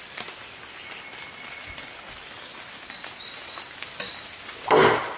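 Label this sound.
knife chopping wood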